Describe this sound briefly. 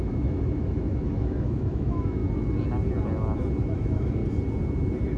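Steady cabin noise of an Airbus A320neo on approach, heard from a window seat beside the engine: a deep, continuous rumble of engine and airflow, growing slightly louder past the midpoint.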